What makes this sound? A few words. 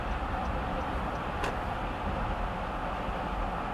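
car horn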